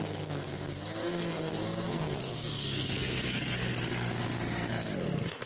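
Husqvarna two-stroke brushcutter with a nylon-line trimmer head running at high revs while cutting grass, its engine speed rising and falling with the cuts. Near the end the revs fall away steeply and the engine stops about five and a half seconds in.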